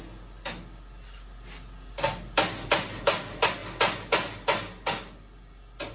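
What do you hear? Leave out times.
Hammer blows on a steel radiator support being knocked into place on the frame rails: a few single strikes.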